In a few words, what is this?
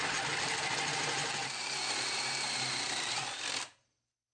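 power drill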